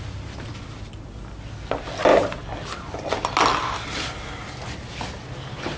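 Crockery being set down on a table: two loud clatters about a second and a half apart, followed by a few lighter clinks of dishes and cutlery.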